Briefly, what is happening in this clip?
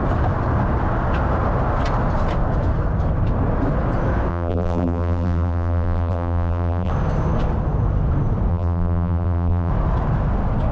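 Double-decker bus in motion, heard from on board: steady engine and road noise with scattered rattles and clicks.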